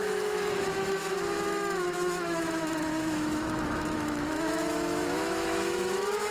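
FPV quadcopter's brushless motors whining in flight, heard through the onboard camera's microphone: several close pitches moving together with the throttle. The pitch sags about halfway through, then climbs back up.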